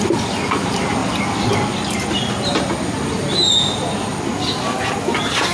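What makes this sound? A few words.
ambience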